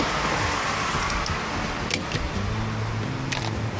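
Plastic clicks as an electrical plug is pushed into a GFCI outlet and a DeWalt battery charger is handled: a small click at the start and a sharp, louder click about two seconds in. A low steady hum comes in during the second half.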